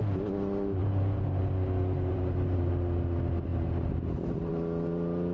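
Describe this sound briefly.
2019 Yamaha MT-09's inline three-cylinder engine through an unbaffled Akrapovic carbon full-system exhaust (no dB killer), accelerating through the gears. The pitch climbs in several pulls, each cut off by a sudden drop at an upshift, with steadier stretches at lower revs between.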